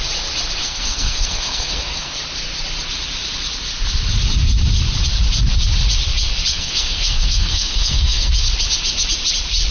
Kanding Rd., Guanshan Township - Cicadas and streams
Cicadas sound, The sound of water, small Town